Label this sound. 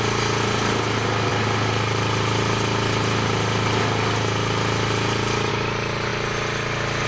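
bulldozer engine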